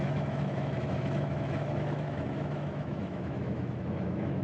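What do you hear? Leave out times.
Racing car engines running.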